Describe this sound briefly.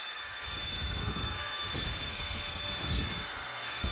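Dirt Devil Power Stick Lite stick vacuum in handheld mode running, its small motor giving a steady rush of air with a high-pitched whine as the nozzle sucks up crumbs from a tabletop, with a few low thumps along the way.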